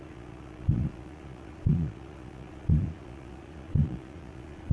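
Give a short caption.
Korotkoff sounds heard through a stethoscope over the brachial artery as the blood pressure cuff deflates.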